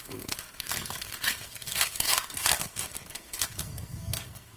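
Foil wrapper of a 2018 Prizm Racing trading-card pack crinkling and tearing as it is opened by hand: a faint run of quick crackles that dies away about four and a half seconds in.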